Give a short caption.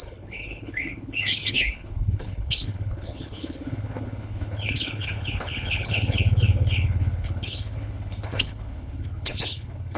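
Caged lovebird chattering.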